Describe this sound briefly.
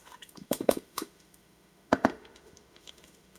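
Italian dressing pouring from an upturned plastic bottle into a zip-top bag of raw chicken thighs: scattered drips and splats.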